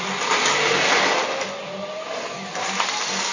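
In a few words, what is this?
RC model motor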